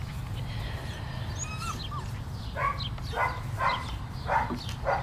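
Seven-week-old German Shorthaired Pointer puppy barking: five short yappy barks about half a second apart, starting about halfway through.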